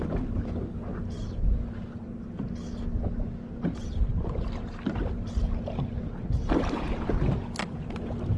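Wind buffeting the microphone and water slapping against the hull of a drifting boat at sea, with a faint steady hum underneath and several short splashes.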